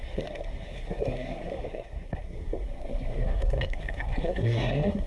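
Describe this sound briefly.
Underwater water noise in a camera housing: gurgling and sloshing.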